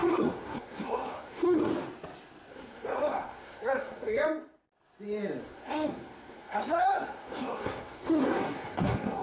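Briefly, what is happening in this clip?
People's voices mixed with several sharp thumps and slams from staged fight action, bodies hitting each other and the floor.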